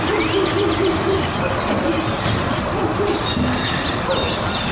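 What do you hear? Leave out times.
Small birds chirping over steady open-air ambience.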